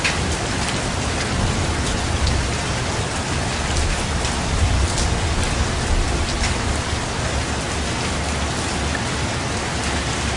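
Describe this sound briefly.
Steady rain falling, with a low rumble of thunder swelling and fading late on.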